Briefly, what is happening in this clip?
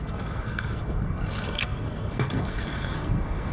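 Wind buffeting the microphone and water slapping against a small boat's hull, with faint muffled voices and a few light clicks.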